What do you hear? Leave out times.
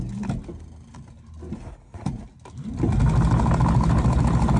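Techsew 810 post bed industrial sewing machine stitching a patch onto a cap, in two fast runs.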